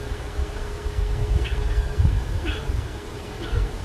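Fallow deer buck in rut giving low, irregular groans.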